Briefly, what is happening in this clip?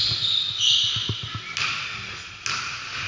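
Basketball bouncing on a hardwood gym floor, with sneakers squeaking on the court now and then, in a large echoing gym.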